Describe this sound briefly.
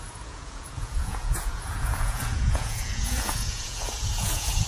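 A steady high drone of insects in the summer trees and grass.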